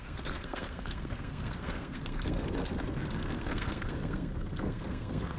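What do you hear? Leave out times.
Mountain bike ridden over a rough dirt trail: wind rushing over the microphone while the tyres and frame rattle and clatter over bumps, steady throughout with loud and quieter stretches.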